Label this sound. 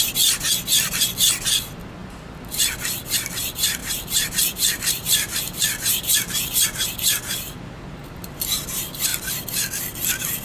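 knife on whetstone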